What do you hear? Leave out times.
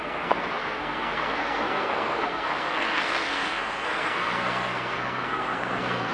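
A 4x4 vehicle driving over sand at night, its engine running with a steady noisy rush that swells as it comes close.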